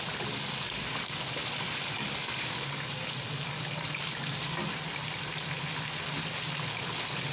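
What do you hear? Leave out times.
Mutton liver curry sizzling and bubbling in an aluminium pot as its gravy is cooked down dry, with a wooden spoon stirring through it at times. A steady low hum runs underneath.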